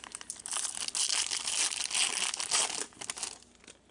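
A hockey card pack's wrapper being torn open and crinkled by gloved hands: a loud rustling crackle for about three seconds that stops suddenly, followed by faint handling of the cards.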